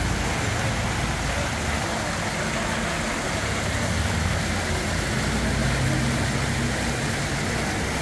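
Street traffic: vehicle engines running with a low, wavering hum under a steady hiss.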